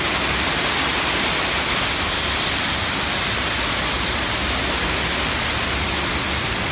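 Steady rush of a waterfall spilling down a rock face, slowly growing fainter.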